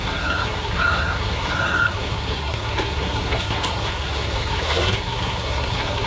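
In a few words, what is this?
forklift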